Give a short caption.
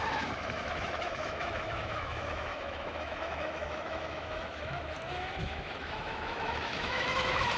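Black Jack 42 RC boat's electric motor and propeller whining as it runs on the water, the pitch rising and falling with throttle over a rushing noise.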